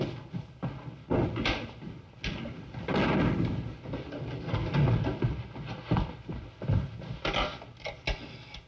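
Footsteps and knocks on a hard floor, with one louder bang about three seconds in, on an old 1940s film soundtrack.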